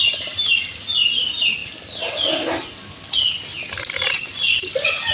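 Birds chirping over and over in short high notes, with dry leaves rustling twice as the cat noses through them, and some lower calls near the end.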